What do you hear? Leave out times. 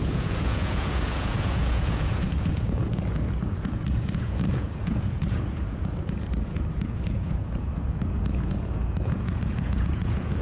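Aerial fireworks bursting in quick, overlapping succession: a continuous barrage of bangs and crackling with no pause.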